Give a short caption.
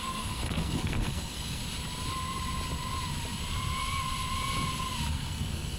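Wind buffeting the microphone in a steady low rumble.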